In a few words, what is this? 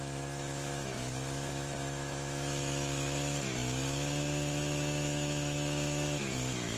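edger engine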